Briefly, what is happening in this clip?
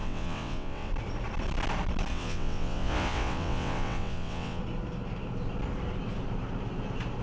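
Mercedes-Benz Citaro C2 city bus engine idling at a standstill, a steady low hum.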